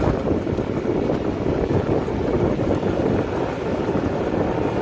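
Wind buffeting the microphone over a small Evinrude outboard motor running steadily as the pontoon boat moves through choppy water.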